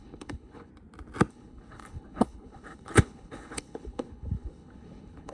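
Scissors blades being jabbed into and snipping a corrugated cardboard box to cut a hole: a string of sharp, irregular snaps and clicks.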